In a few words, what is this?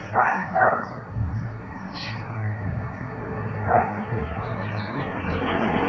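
dog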